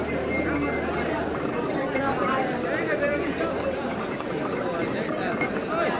Edaga, مصوع، Eritrea - massawa market
massawa eritrea, it was early evening, hot and dark already and i stumbled upon this market full sellers customers and lights. The exact location i do not know
تولود, Eritrea, 26 June 1998, 19:16